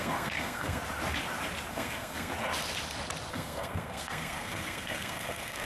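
Muffled hoofbeats of a horse moving on soft indoor-arena footing, over a steady background hiss, with a few isolated sharp ticks.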